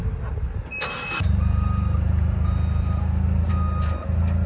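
Forklift engine running and pulling a boat trailer, its note rising sharply about one and a half seconds in after a short hiss, while its reversing alarm beeps about once a second.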